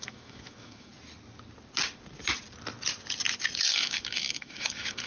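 Half-dollar coins and their paper roll wrappers being handled: a few sharp clicks of coins about two to three seconds in, then a brief crinkling, tearing rustle of paper around three and a half seconds in.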